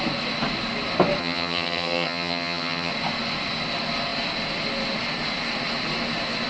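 Large band sawmill running with a steady drone and a thin whine, while a heavy log is shifted on the saw table, giving two sharp knocks. A short hiss near the end.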